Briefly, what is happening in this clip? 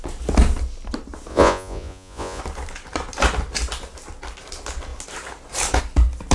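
Hard plastic graded-card slabs being handled and set down on a desk: scattered light clicks and knocks.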